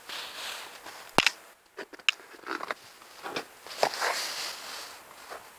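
Close handling noises: a loud sharp click about one and a half seconds in, a smaller click a second later, then short knocks and rustling.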